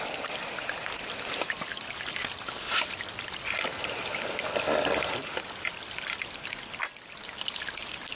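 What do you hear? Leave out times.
Shallow mineral spring water trickling along a narrow stream channel, with scattered sharp clicks.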